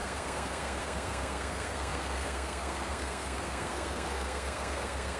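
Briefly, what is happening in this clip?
Whitewater rapids in a rocky creek, rushing steadily and loudly without a break.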